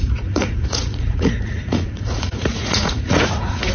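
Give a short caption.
Soft clay-mixed slime being kneaded and squeezed by hand, giving irregular squishy clicks and crackles.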